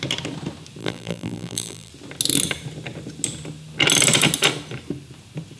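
Steel blade, loosened nut and square washer of a Ryobi lawnmower being worked off the blade spindle by hand. Short metallic clicks and rattles, with a longer run of quick rattling clicks about four seconds in.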